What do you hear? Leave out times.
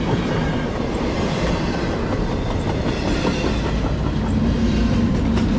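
Double-stack intermodal freight train rolling steadily past close by: a continuous rumble of steel wheels on rail with a clickety-clack over the rail joints.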